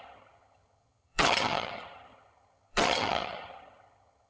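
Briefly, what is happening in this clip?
A 5.45×39 carbine firing Russian military surplus ammunition.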